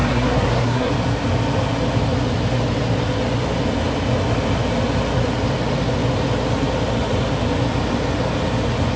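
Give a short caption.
Steady mechanical hum with low droning tones and an even rushing noise over it, unchanging throughout.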